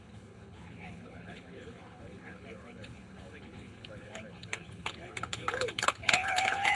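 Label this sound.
applause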